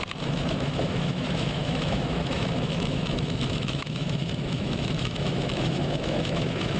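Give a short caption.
Steady wind and road rush on the microphone of an action camera riding on a moving road bicycle, with scattered sharp knocks from bumps in the road.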